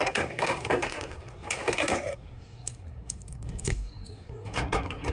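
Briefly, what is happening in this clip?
Hard objects being handled.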